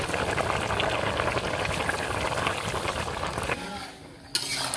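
Fish curry boiling hard in a large iron karahi, a dense crackly bubbling that drops off sharply about four seconds in, followed by a brief scrape of a spatula being stirred through the pan.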